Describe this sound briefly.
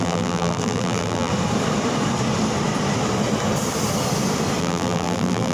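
Indian Railways express passenger coaches rolling past close alongside a station platform: a loud, steady noise of steel wheels running on the rails as the train pulls in.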